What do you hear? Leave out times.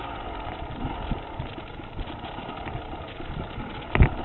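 Dirt bike engine running along a trail.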